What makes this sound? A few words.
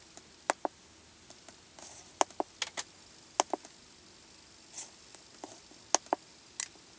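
keypad button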